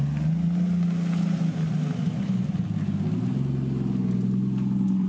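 Car engine running with a steady, loud low drone, its pitch dipping slightly and then rising again partway through.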